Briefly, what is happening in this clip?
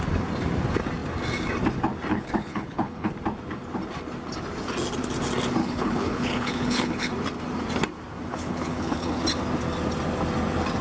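Komatsu Avance crawler excavator's diesel engine running as the machine travels on its steel tracks, the track plates clanking and rattling.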